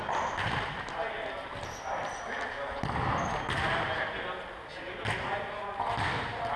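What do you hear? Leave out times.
Indoor football being played in a sports hall: the ball is kicked and bounces on the hall floor in repeated thuds that echo off the walls, mixed with players' calls and shouts.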